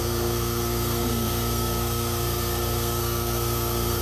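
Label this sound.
machinery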